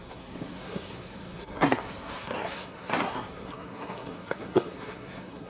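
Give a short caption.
Footsteps on gravel and stone paving: a handful of uneven steps.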